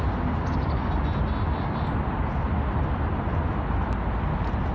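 Wind buffeting the microphone: a steady low rumble with a constant hiss above it.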